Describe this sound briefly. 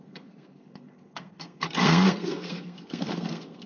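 Irregular metal clanks, rattles and scrapes of a desktop computer being pulled apart by hand for scrap, a dozen or so sharp clatters with quieter handling in between.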